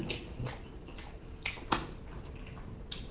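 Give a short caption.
A man eating rice with his hand: wet chewing and lip smacks with irregular sharp clicks.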